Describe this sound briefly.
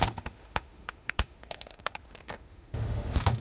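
A car tyre rolling over and crushing brittle plastic, glass and wooden objects: several separate runs of sharp cracks, snaps and crunches, with short quieter gaps between them.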